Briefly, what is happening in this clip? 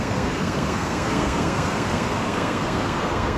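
Ocean surf breaking and washing up the beach.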